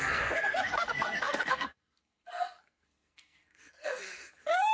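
A woman crying and wailing in bursts, with a near-quiet pause in the middle and one long wail near the end that rises and falls in pitch.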